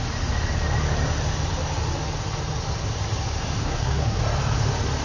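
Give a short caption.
Hot oil sizzling and bubbling steadily as battered fish pieces deep-fry in a large wok, over a continuous low rumble.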